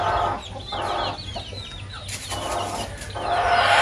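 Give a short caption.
Chickens clucking over and over, with roosters crowing now and then.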